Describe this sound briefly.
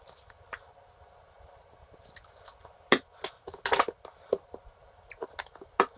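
Kitchen handling noises while sauces are mixed by hand: a spoon scooping mayonnaise from a jar, and jars, lids, squeeze bottles and small plastic tubs clicking and knocking on the countertop. Scattered sharp clicks and taps.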